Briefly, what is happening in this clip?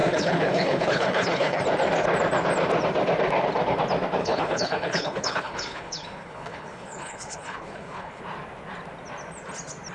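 Diesel-hauled heritage passenger train passing close, its coach wheels clattering rapidly and evenly over the rail joints.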